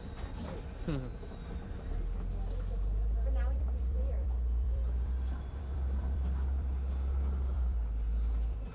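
Open-sided safari truck driving along, a steady low rumble that is heaviest from about two and a half to eight and a half seconds in.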